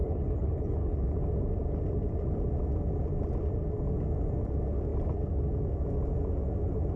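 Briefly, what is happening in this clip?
Steady rush of wind buffeting a GoPro's microphone while riding a bicycle, heavy in the low end and unchanging, with a faint steady hum of tones beneath it.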